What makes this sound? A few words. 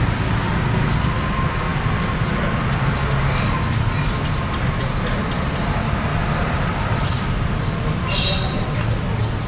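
insect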